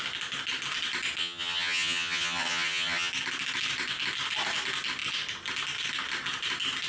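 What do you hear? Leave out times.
Continuous fast typing on a DN Works SBL mechanical keyboard with an aluminum plate, lubed Nixie switches and GMK keycaps: a dense stream of key clacks.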